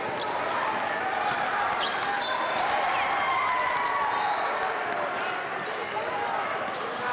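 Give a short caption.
Basketball game ambience in a large hall: a steady babble of many voices from players and spectators, with a basketball dribbling on the court.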